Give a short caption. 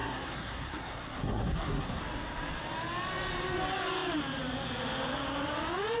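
EMAX Nighthawk Pro 280 quadcopter on DAL 6040 propellers flying overhead, its brushless 2204 motors and props giving a buzzing whine that rises and falls over and over with the throttle.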